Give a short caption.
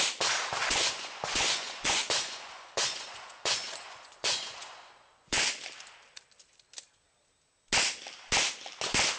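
Revolver shots fired in two quick strings.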